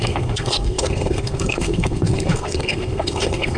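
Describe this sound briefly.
Close-miked chewing and wet mouth sounds of a person eating chicken curry and rice by hand: many short, sharp clicks and smacks. Fingers squish and mix oily curry into the rice on the plate. A faint steady hum sits underneath.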